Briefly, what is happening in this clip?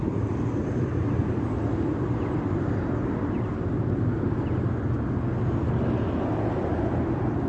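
Steady city street traffic noise: car engines and tyres at an intersection, with a low engine hum.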